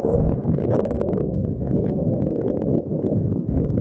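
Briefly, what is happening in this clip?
Underwater noise picked up by a submerged camera: a steady, dense low rumble of water moving past the housing, with scattered sharp clicks.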